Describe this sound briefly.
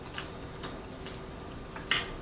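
Wet mouth clicks and smacks from eating chicken wings: chewing, and sucking sauce off the bone and fingers, spaced irregularly.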